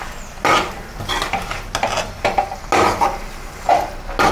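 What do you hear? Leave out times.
A perforated steel ladle stirring a thick masala of dried baby shrimp and vegetables in a metal pan, knocking and scraping against the pan's side and bottom.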